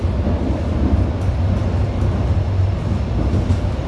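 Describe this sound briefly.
Berlin U-Bahn subway train running through a tunnel, heard from inside the car: a steady low rumble of wheels on rails.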